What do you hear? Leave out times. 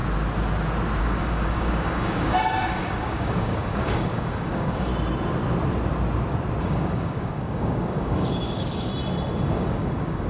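WAG9 electric locomotive sounding its horn as it runs through the station.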